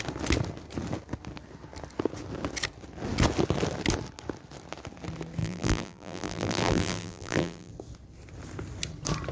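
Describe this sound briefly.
Plastic handling noise: irregular crinkling and sharp clicks as a clear plastic dish holding a black, cracked gel is handled.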